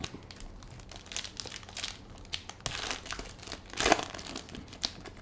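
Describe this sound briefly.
Shiny foil trading-card pack wrappers being torn open and crinkled by hand.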